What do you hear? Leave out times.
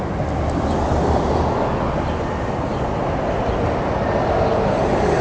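City buses going by.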